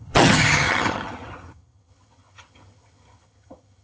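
A single gunshot, sudden and loud, its echo fading away over about a second and a half.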